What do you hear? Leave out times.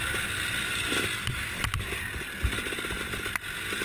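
Dirt bike engine revving up and dropping off again and again as it is ridden around a motocross track, heard close from an onboard camera, with wind rushing over the microphone and scattered knocks.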